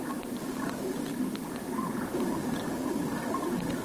Pušyno g., Utena, Lithuania - Heartbeat of Nature LAKE ICE
Heartbeat of Nature LAKE ICE